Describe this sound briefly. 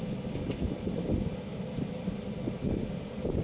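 Gusty wind buffeting the microphone over a steady low rumble.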